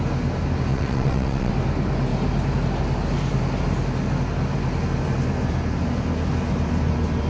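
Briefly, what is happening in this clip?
Scania CN270UB city bus heard from inside the cabin while driving.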